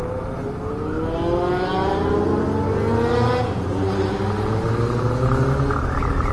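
Motorcycle engine heard from on board, accelerating: its pitch climbs for about four seconds, drops back at a gear change, climbs again and then settles into a steady note near the end, over low road and wind rumble.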